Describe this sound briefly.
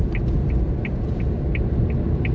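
Suzuki Alto 660 cc at motorway speed, heard from inside the cabin: a steady road and engine rumble.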